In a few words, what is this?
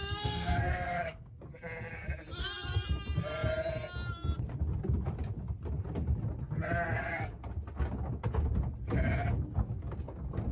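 sheep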